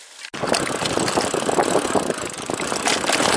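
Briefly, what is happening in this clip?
Giant Talon hardtail mountain bike ridden fast down a dirt singletrack: knobby tyres rolling over dirt and the bike rattling over bumps, a dense rushing noise full of small clicks.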